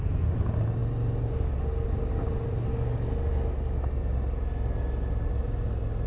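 Yamaha Ténéré 700's parallel-twin engine running steadily under way, a low rumble with a held tone above it. The engine note shifts slightly about one and a half seconds in.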